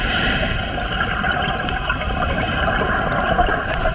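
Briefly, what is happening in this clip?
Scuba breathing heard underwater: exhaled bubbles from a regulator gurgling and rushing past the camera in long swells, with quieter stretches between breaths.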